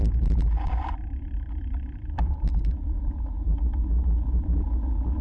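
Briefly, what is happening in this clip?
Steady low rumble of wind and road noise on a bicycle-mounted camera riding over a wet street, with a few brief sharp rattles.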